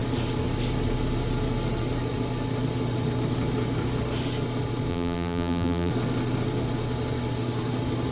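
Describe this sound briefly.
Electric motor spinning a sharpening disc with a steady hum.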